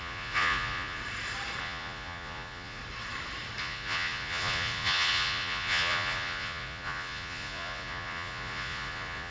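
Ice hockey play on an indoor rink: a steady hiss of skates on the ice, with a few sharp knocks of sticks and puck, over a low steady hum.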